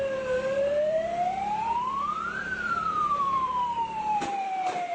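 Emergency siren wailing in slow sweeps: the pitch falls briefly, rises for about two seconds, falls slowly for about three, then jumps back up near the end and starts falling again.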